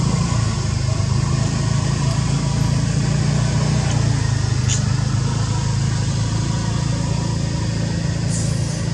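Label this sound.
vehicle engine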